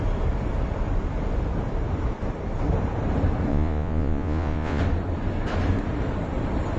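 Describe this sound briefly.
Inside an MTR Island Line M-Train car running in the tunnel: a steady rumble of the train in motion.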